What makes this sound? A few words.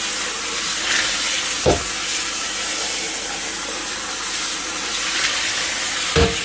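sink water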